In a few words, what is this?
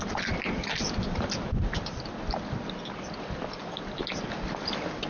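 footsteps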